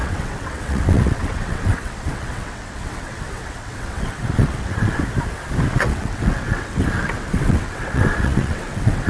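Gusty wind buffeting the microphone: faint, uneven low rumbles that rise and fall.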